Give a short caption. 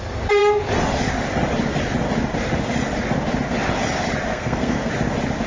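Regio2N double-deck electric train passing at speed.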